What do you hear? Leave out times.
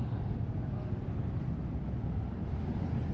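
Wind buffeting the microphone, heard as a steady low rumble, over faint street traffic.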